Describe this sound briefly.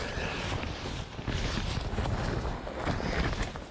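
Willow and alder branches scraping and rubbing against the camera and clothing, with leaves rustling and twigs cracking, as someone forces a way through dense brush. Many sharp cracks throughout.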